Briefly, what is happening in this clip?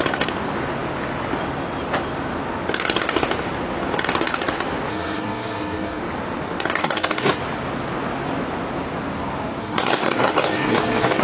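Fireworks fired from the CN Tower: rapid bangs and crackling from the shells.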